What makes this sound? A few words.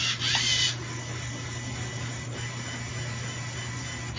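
robot motor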